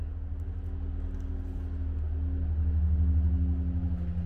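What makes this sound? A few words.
machinery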